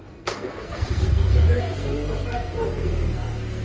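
A car engine running close by, a steady low rumble that swells about a second in, with voices talking over it; a single sharp knock about half a second in.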